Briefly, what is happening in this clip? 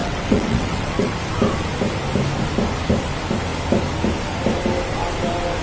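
Marker writing on a whiteboard: a run of short, irregular strokes as words and symbols are written out.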